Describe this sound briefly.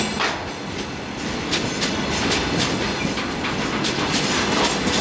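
Freight train wagons loaded with shipping containers rolling past at close range. There is a steady rumble of steel wheels on rail, with a continual clatter of clicks and knocks as wheels pass over rail joints.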